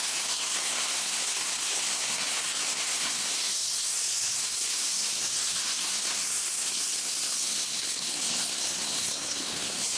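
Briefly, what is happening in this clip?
Trout frying in hot oil in a pan over a wood fire: a steady, loud sizzle.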